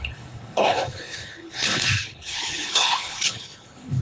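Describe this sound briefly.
Metal offset spatula and cake scraper working chocolate ganache: about half a dozen short, sharp scrapes and clinks as it is scooped from a glass bowl and smoothed onto the sides of the cake.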